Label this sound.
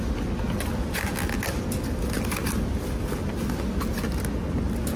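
rustling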